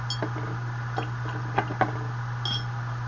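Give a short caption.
A few light clicks and taps as a paintbrush and a metal watercolor tin are handled, two of them with a brief high ping, over a steady low electrical hum.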